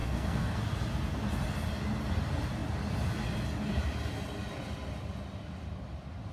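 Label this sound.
freight train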